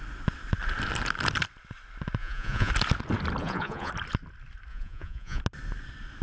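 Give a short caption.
Water rushing and splashing under a wakeboard as it skims and carves across a lake, with wind buffeting the microphone; the spray swells into louder surges several times.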